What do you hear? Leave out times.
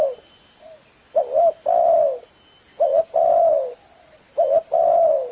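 Spotted dove (tekukur) cooing: a short phrase of two or three coo notes, repeated over and over.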